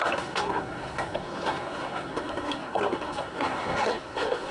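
Hands unpacking a small gadget from its cardboard box and plastic packaging: a string of irregular light clicks, taps and rustles.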